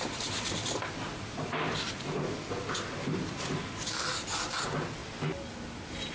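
Marker tracing along the edge of a steel sword blank onto paper: faint, irregular scratchy strokes with paper rustling and rubbing.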